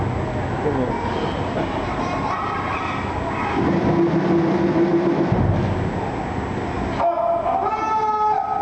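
Steady murmur of a theatre audience, with a voice calling out near the end.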